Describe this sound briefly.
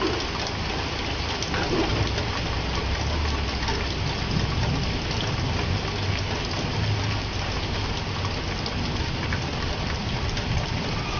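Steady rain falling: an even hiss peppered with fine drop ticks, over a low rumble.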